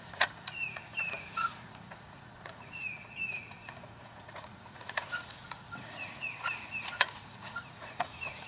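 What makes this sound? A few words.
faucet work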